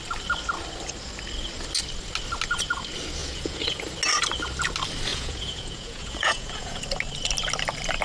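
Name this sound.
knocks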